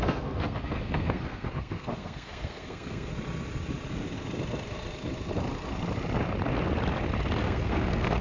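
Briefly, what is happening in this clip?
Maxi-scooter engine running under throttle, with heavy wind noise on the rider-mounted microphone, as the scooter climbs a mountain road from about 20 to 40 km/h. The loudness dips briefly a few times.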